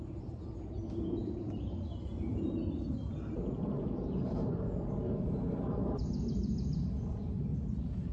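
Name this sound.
birds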